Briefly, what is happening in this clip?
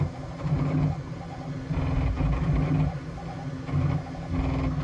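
Bambu Lab X1 Carbon 3D printer printing at high speed: its motors buzz in quick, uneven stretches that change in pitch as the toolhead darts about, over a steady hum. The machine is shaking the table it stands on.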